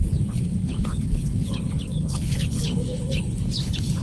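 Short, scattered bird calls over a low steady rumble.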